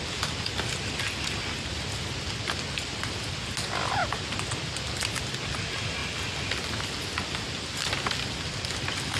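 Red-breasted parakeets perched in a tree: faint scattered clicks and taps, a few of them sharper, with one short soft call about four seconds in.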